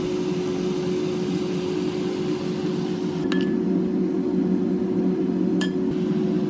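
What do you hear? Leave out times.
A steady hum runs throughout.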